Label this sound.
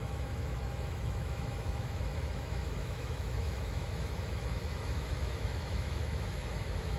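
electric locomotive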